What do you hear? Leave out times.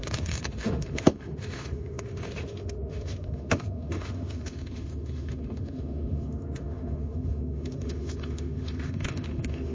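A motor running steadily.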